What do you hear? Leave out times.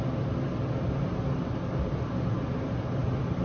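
Steady low background hum and rumble, unchanging throughout, with no distinct events.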